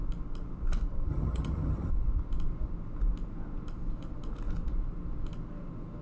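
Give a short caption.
Irregular clicks of a computer mouse and keyboard, a dozen or so sharp clicks at uneven intervals, over a low steady hum.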